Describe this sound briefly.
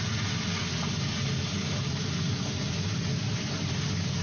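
Restaurant kitchen cooking.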